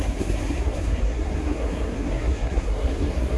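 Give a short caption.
Passenger train in motion: a steady low rumble of running on the rails, with a few faint clicks.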